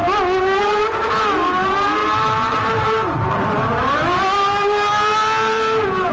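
A 1000cc motorcycle engine in a go-kart is held at high revs during a smoky donut burnout. Its pitch dips sharply and climbs back up about three times as the throttle is eased and reapplied.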